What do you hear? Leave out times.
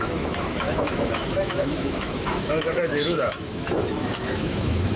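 Egg sizzling on a hot flat griddle while a metal spoon scrapes and taps across the cooking surface, stirring the scrambled egg with many quick, irregular clicks.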